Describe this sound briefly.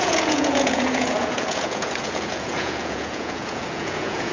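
City street noise outside a church: people's voices and passing traffic, with pitches that slide downward as things go by, over a wash of short clicks and knocks.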